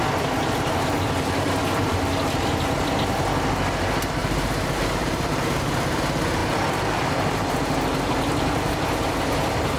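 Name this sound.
sugarcane juicer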